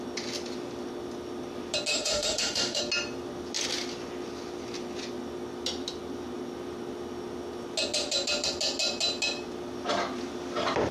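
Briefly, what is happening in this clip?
A measuring spoon tapping against the rim of a glass Pyrex measuring jug to knock brown sugar out of it. There are a few single knocks.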